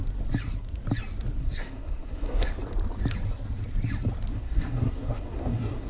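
Wind buffeting the microphone, a steady low rumble, with short irregular crackles about once a second.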